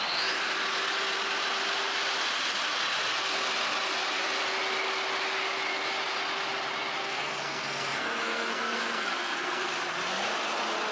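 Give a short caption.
Heavy trucks and other vehicles passing close by on a highway: continuous diesel engine and tyre noise.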